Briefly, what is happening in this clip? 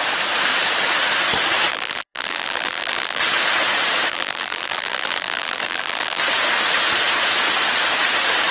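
A 36-metre slide waterfall, thin streams of water sheeting down steep rock, making a steady hiss of falling water.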